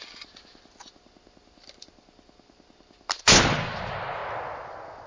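One rifle shot from an AR-style rifle, a faint click just before it, then the report echoing and trailing off through the woods for about two seconds.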